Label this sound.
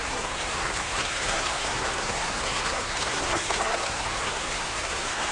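waves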